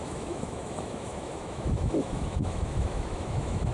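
Wind buffeting the microphone: a low rumble that gusts harder from about halfway through, with two brief faint sounds just after halfway.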